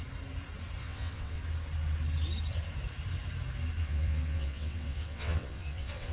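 Hitachi Zaxis 200 excavator's diesel engine running with a low drone that swells and eases as the boom and arm are worked. There is a short knock about five and a half seconds in.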